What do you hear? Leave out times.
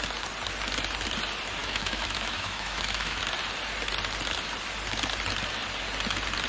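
HO scale model train rolling along KATO Unitrack on an elevated viaduct: a steady, dense rattle of many fine clicks, like light rain, from the wheels on the rails and rail joints.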